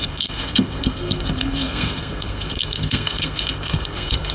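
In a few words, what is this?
keypad membrane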